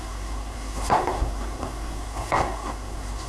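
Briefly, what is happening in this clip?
Chef's knife dicing a peeled raw potato on a wooden cutting board.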